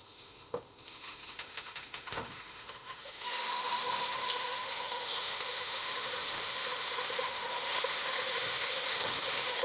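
Raw chicken pieces frying in hot cooking oil in a pot, a steady sizzle that starts about three seconds in as the meat goes into the oil. A few sharp clicks come before it.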